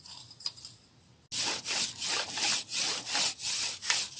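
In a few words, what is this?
arrow shaft sander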